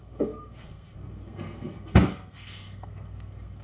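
A few kitchen knocks and clunks, the loudest and deepest about two seconds in, then a short sharp click near the end.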